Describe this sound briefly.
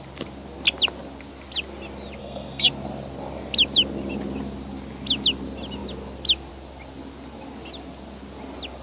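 Young chickens peeping: short, high, falling chirps scattered throughout.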